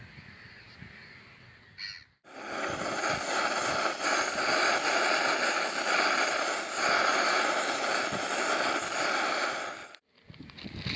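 A large flock of birds calling all at once in a dense, continuous chatter. It starts abruptly about two seconds in and stops just as abruptly near the end, with only faint outdoor ambience and a few single calls before and after.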